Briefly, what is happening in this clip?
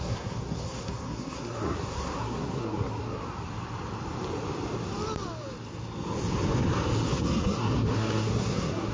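Wind rumbling on the microphone over a low, steady background noise like distant traffic.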